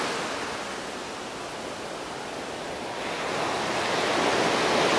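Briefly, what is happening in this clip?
Small sea waves breaking and washing up a sandy beach.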